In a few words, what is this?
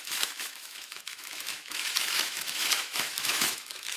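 foil wrapper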